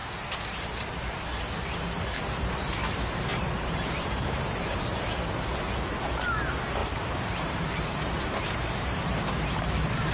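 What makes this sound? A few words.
insects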